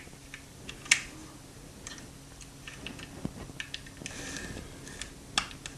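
Light, scattered clicks and taps of small steel parts as a Glock 20 Gen4 slide lock is worked into the frame against its spring. A sharper click comes about a second in, and a few more near the end.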